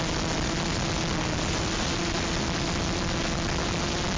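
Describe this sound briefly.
Zabo 250 quadcopter's brushless motors spinning 5x4 carbon fiber props in aggressive flight: a loud steady hum whose pitch wavers slightly as the throttle changes, under heavy hiss.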